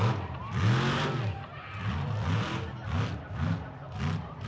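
Monster truck engine revving hard in a series of throttle blips, its pitch rising and falling again and again. The blips come quicker in the second half, about three a second.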